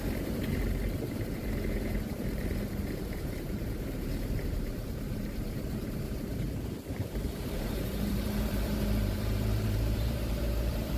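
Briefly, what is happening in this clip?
Truck engine running as the truck drives, a steady low drone.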